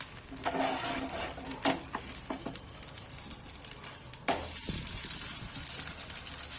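Dosa batter with eggplant slices sizzling in oil on a hot tawa, a steady frying hiss, with the clicks and scrapes of a spatula as the dosa is turned over. A sharp click comes about four seconds in, after which the sizzle is louder.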